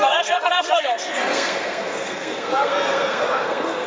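Voices in a large reverberant hall: a general background of talk, with one voice standing out loudly for about a second just after the start.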